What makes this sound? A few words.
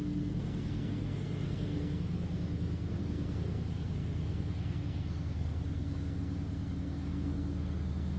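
truck engine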